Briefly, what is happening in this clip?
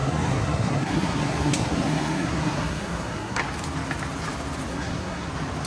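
Steady low hum of a commercial conveyor pizza oven's blowers and kitchen ventilation.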